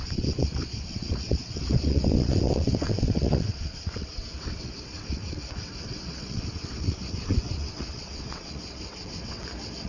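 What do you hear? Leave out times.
Steady high-pitched chorus of insects chirring in rural fields at dusk.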